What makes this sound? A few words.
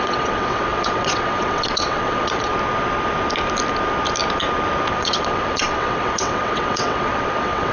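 mouth sounds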